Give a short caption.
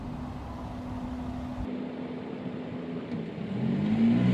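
Road traffic: a bus engine running steadily as it approaches.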